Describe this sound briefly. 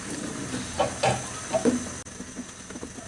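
A slotted spatula stirring and tossing chopped vegetables in a nonstick frying pan with stock.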